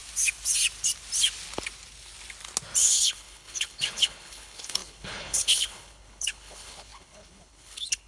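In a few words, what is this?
monkey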